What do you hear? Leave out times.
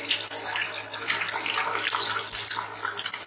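Whole marinated chicken deep-frying in hot oil in a karahi, with steady sizzling and crackling. Several sharp clicks come from tongs and a slotted spatula knocking against the pan as the chicken is turned.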